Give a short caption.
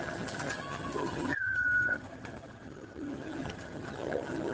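Fancy pigeons cooing.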